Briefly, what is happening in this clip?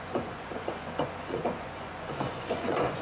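Metal Minn Kota Talon mounting bracket knocking and clinking against the jack plate as it is fitted by hand.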